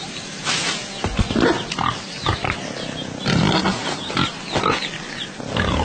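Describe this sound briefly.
Animal calls.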